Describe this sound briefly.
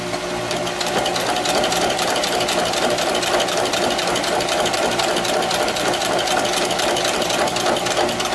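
Electric sewing machine running at speed, its motor humming under a rapid stream of needle clicks, likely stitching the vinyl of the apron.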